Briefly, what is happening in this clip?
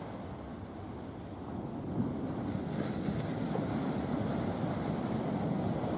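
Ocean surf: waves breaking and washing up a sandy beach in a steady rush that swells and eases.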